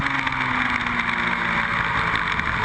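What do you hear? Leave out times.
Motorcycle engine recorded by a camera mounted on the bike as it laps a track: the engine note rises and falls with the revs through the corners.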